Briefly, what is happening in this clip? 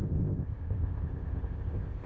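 Wind rushing over the microphone while riding a Kymco motorbike along a road. The motorbike's engine runs steadily underneath, with a faint steady whine.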